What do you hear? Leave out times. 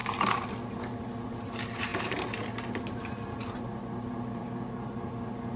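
Espresso-bar work sounds over a constant low machine hum: ice clicking and clattering in plastic cups and a scoop.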